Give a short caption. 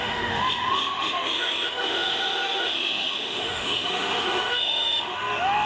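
Many car horns honking at once in jammed street traffic: long, overlapping blasts at several different pitches, a celebratory horn chorus.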